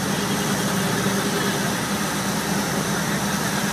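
Steady rushing of water from a large illuminated fountain's falling water curtain, with a steady low hum beneath it.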